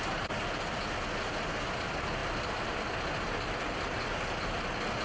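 A motorboat engine running steadily under a constant rushing noise.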